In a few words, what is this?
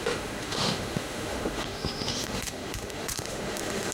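steamer pot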